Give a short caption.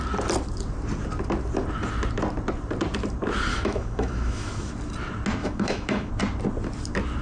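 Irregular small clicks and taps of a hand driver working the windshield bolts on a motorcycle fairing as they are turned in by hand.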